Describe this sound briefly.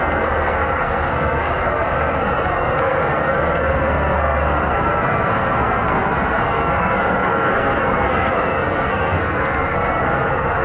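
O scale model train running on its track: steady rolling of the wheels on the rails with the whine of the locomotive's motor, heard close up from a camera riding in a gondola car.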